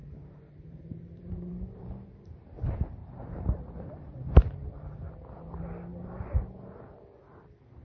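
One sharp knock a little past the middle, with a smaller one near the end, over quiet outdoor background with a faint low steady hum and some rustling.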